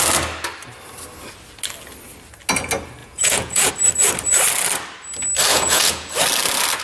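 Cordless impact wrench with a 3/4-inch socket running bolts down in several short bursts, with pauses between, as it snugs the fifth-wheel base rail bolts to the frame brackets.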